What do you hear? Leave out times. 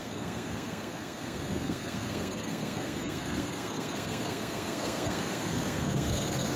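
Rough sea surf breaking and washing up a pebble beach: a continuous rush of water that swells and eases with each wave.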